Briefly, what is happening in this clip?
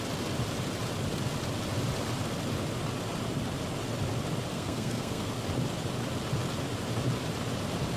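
Heavy rain falling on a car's roof and windshield, heard from inside the car: a steady, dense hiss with scattered louder drop hits.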